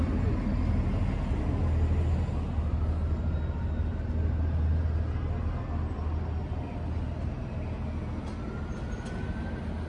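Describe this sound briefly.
City street traffic noise: a steady low drone of passing and idling vehicles, with faint rising and falling whines over it.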